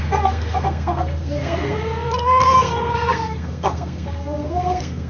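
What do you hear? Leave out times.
A flock of hens clucking.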